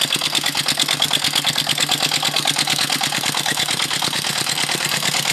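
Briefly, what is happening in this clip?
A 25 HP stationary diesel engine runs steadily with an even, rapid firing beat. It is belt-driving a Niagara 6-inch GTO-6 water pump.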